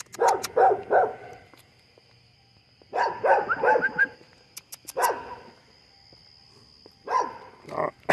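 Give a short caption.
A dog barking in several short bouts with pauses between.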